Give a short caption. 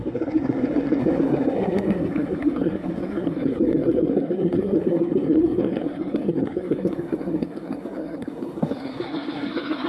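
Boat engine running, heard underwater.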